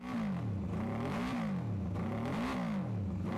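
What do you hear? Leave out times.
1972 MV Agusta 500cc three-cylinder racing motorcycle engine being revved hard over and over.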